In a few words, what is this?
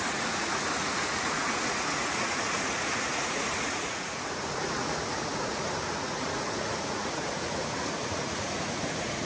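waterfall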